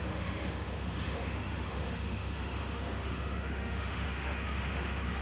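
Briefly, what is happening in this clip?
GMCU-15 diesel-electric locomotive running light during shunting. It makes a deep, steady engine drone that grows louder as it approaches.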